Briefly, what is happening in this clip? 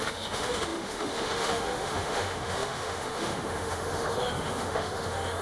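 Diesel engine of a Caterpillar tracked hydraulic excavator running steadily under load, with cracking and crashing of splintering wooden boards and debris as it demolishes a wood-framed house.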